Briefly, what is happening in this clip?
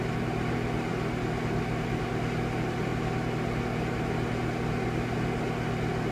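Electric fireplace humming steadily from its flame-effect motor and fan, a low even drone with a faint hiss.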